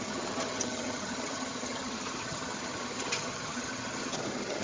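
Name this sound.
tape peeling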